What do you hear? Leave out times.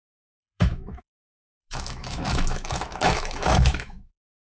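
Foil-wrapped trading card packs and a cardboard card box being handled.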